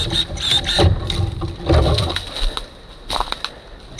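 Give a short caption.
Brush being cleared in dry woods: twigs and branches cracking and snapping, rustling through dry leaves, and an uneven series of sharp clicks and dull thumps.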